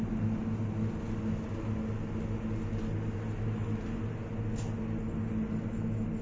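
Steady low hum and rush of a Téléo tricable gondola cabin in motion, heard from inside the cabin, with two faint clicks about halfway through and near the end.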